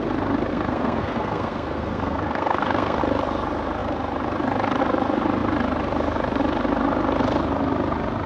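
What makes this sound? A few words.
helicopter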